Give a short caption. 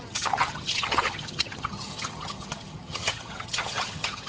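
Bare feet splashing and sloshing through shallow muddy water in a quick, irregular run of steps.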